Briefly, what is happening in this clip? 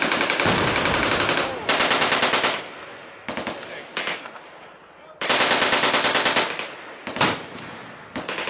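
Fully automatic machine guns firing long, rapid bursts from a firing line, several guns overlapping, with brief lulls between bursts.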